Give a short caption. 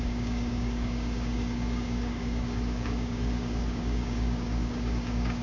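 Steady mechanical hum with a constant low tone over a deep rumble, like an air-conditioning unit or fan running. A few faint clicks sound over it.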